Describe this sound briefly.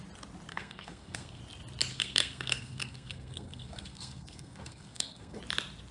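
Kittens crunching dry cat food kibble, with faint, irregular crisp crunches in small clusters.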